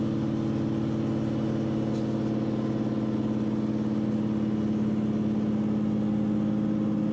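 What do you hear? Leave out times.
JR Hokkaido H100 (DECMO) diesel-electric railcar heard from inside as it pulls away.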